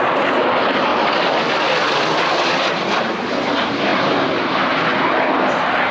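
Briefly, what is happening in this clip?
Jet noise of a Lockheed Martin F-35B Lightning II's single Pratt & Whitney F135 turbofan as the jet flies past in a tight turn.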